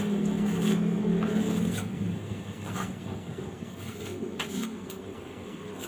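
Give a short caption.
A tiling trowel and tile scraping and clicking as mortar is spread on a narrow tile strip, in scattered short knocks.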